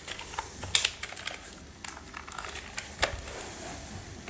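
Scattered plastic clicks and taps from handling a tape measure whose blade is stuck locked and will not pull out. A sharper click comes about a second in and another after about three seconds.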